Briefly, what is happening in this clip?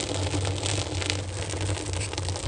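Kindling fire of dry pine needles and twigs burning in a metal firebox.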